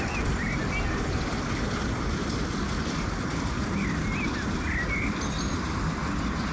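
Wind buffeting the microphone, a steady low rushing, with a few short, high, wavering chirps just after the start and again about four seconds in.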